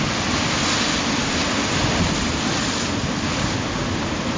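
Sea surf surging and breaking against a rocky cliff base, a steady loud rush of churning water that swells briefly about a second in. Wind rumbles on the microphone underneath.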